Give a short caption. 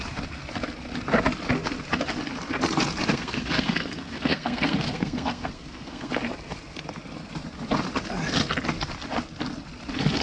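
Mountain bike riding over a rough, rocky trail: tyres crunching over stones and the bike rattling, with many irregular knocks and clatters.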